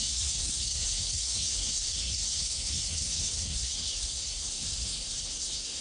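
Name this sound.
cicada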